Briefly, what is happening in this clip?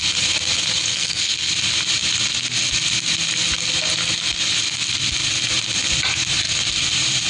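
Chopped garlic frying in hot sunflower oil in a kadai, a steady, even sizzle with faint scattered crackles.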